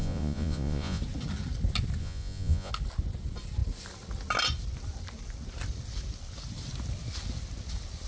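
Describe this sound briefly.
Wind buffeting the microphone as a steady low rumble.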